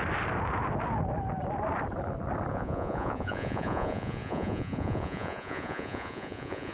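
A Toyota RAV4's engine running as the two-wheel-drive SUV crawls over slickrock, under heavy wind buffeting on the microphone.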